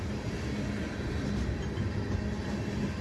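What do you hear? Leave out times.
Freight train tank cars rolling past: a steady rumble of steel wheels on the rails with a constant low hum.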